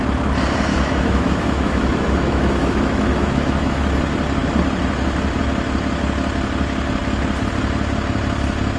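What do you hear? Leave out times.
Red double-decker bus standing at a stop with a steady low engine rumble.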